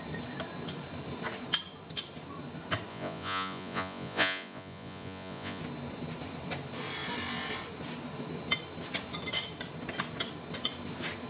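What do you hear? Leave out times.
Irregular metal clinks and clicks of a T-handle wrench working the jaws on a large lathe faceplate, over a steady low workshop hum.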